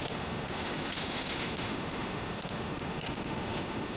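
Light clicks and rattles of hard plastic parts of a ground-penetrating radar being handled and fitted together during assembly: scattered sharp ticks, bunched just after a second in and again around three seconds in.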